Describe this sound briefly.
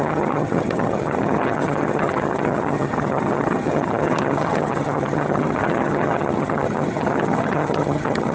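Wind rushing over the microphone of a moving two-wheeler, with its engine running underneath in a loud, steady rush.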